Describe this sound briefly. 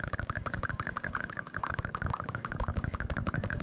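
Layered ASMR mouth sounds.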